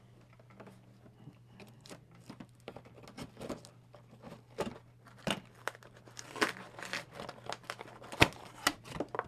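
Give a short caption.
Packing tape on a cardboard box being pierced and torn open with a pen.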